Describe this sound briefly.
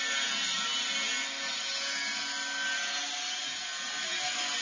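Steady machine drone made of several stacked tones, running at an even level throughout, like a motor or power tool.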